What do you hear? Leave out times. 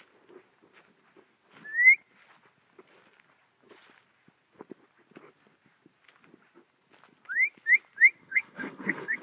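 A person whistling to call dogs.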